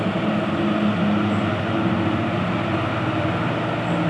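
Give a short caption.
Distant drone of a formation of Pilatus PC-7 turboprop trainers.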